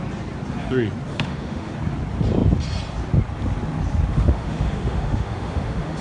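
Steel pull-up rig clanking sharply once about one and a half seconds in as the athlete swings on the bar, then dull thumps as she drops off and lands on the rubber gym floor, over a steady low rumble.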